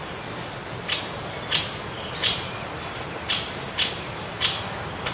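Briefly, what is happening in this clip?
Insects chirping faintly.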